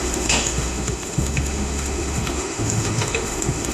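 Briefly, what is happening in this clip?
Sliced onions sizzling in a little hot oil in a stainless steel pot, with a steady hiss.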